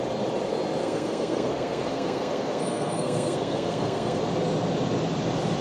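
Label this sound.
rushing noise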